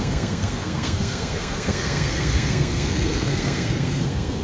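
Steady low rumble of outdoor background noise, with no distinct calls or events standing out.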